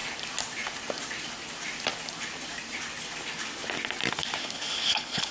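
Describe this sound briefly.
Warmink pillar mantel clock ticking softly as its pendulum swings.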